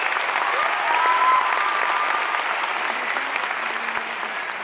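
Theatre audience applauding, a dense patter of many hands clapping that slowly dies down.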